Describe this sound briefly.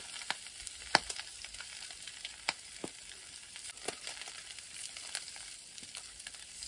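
Food frying in a pan: a faint, steady sizzle with scattered sharp pops.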